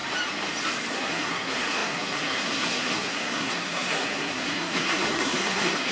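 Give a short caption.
Freight train's loaded flatcars rolling steadily past, the wheels on the rails giving a continuous rumble and rattle with scattered brief high squeaks.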